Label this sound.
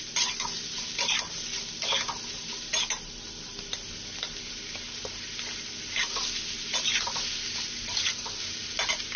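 frying pan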